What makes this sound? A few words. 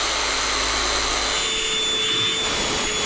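drill, vacuum cleaner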